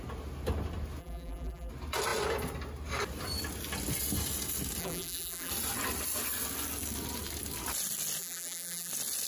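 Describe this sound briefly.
Cut steak sizzling steadily in hot juices.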